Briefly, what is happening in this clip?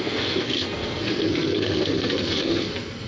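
Scraping and rustling as a person gets up and moves about, in two louder bursts with a few sharp clicks, over a steady low hum.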